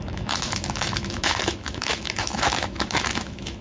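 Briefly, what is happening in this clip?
Foil booster-pack wrapper of Pokémon trading cards being torn open and crinkled: a couple of light rustles.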